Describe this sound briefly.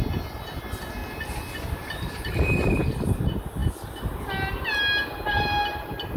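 Many people clapping from windows and balconies across a housing estate, heard from high up.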